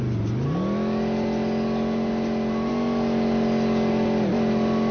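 Bus engine pulling up the revs about half a second in, then running steady under load, with a brief dip in revs near the end.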